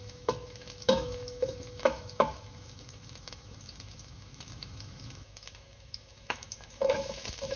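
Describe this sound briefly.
Garlic and onions sizzling in hot olive oil in a stainless steel pot, stirred with a spatula that clinks against the pot, each clink ringing.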